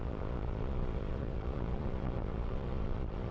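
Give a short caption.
Motorcycle engine running steadily on the move, with road and wind noise.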